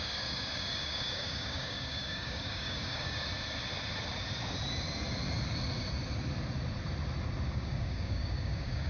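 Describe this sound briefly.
Boeing C-17 Globemaster III's turbofan jet engines running, a high whine over a deep rumble.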